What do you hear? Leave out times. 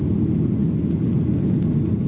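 Jet airliner cabin noise heard at a window seat in flight: a loud, steady low rumble of the engines and the air rushing past the fuselage.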